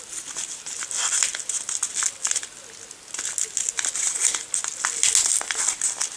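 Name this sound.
paper packaging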